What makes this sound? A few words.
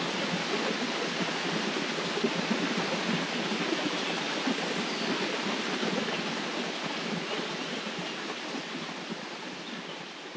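river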